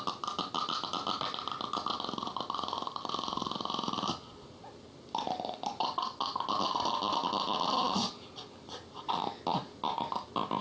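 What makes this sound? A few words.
dog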